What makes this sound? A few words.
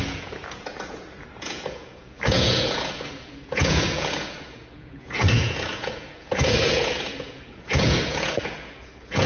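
motorcycle kickstart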